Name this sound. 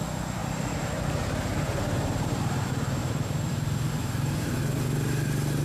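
vehicle engine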